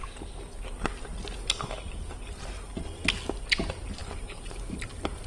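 Eating with the hand: fingers mixing and squeezing rice with chicken gravy on a plate, along with chewing. It comes through as a scatter of short, irregular wet clicks and smacks.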